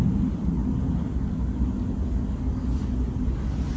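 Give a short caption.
Steady low rumble with a few scattered light knocks and clicks as young cedar trees are shifted about in a bonsai pot.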